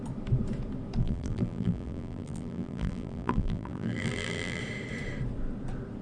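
Scattered, irregular clicks of a computer mouse, then a soft breathy noise lasting about a second just past the middle, like a breath let out.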